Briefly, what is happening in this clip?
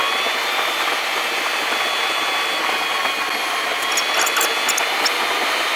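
Car interior sound while driving in rain, played back sped up, so the engine and road noise become a steady high whine that drifts slowly up and down in pitch over a hiss.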